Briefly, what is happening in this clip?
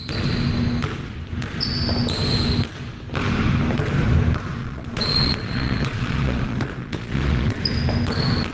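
A basketball being dribbled hard on a hardwood gym floor through quick stepback and crossover moves, the bounces coming at an uneven rhythm. Short high squeaks of sneakers on the wood come with the footwork.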